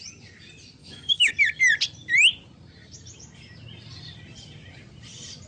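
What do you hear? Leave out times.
An iora (cipoh) calls in short bursts of four or five quick, sharp, whistled notes that sweep in pitch.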